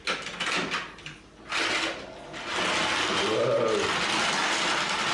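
A small plastic toy car clattering down a plastic spiral ramp toy in a steady rattle, after a few clicks of hard plastic being handled. A child's short vocal sound comes partway through.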